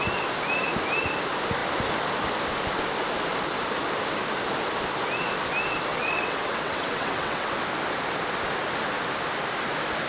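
Steady rushing of fast-flowing floodwater. A bird calls over it in runs of two or three short chirps, three times.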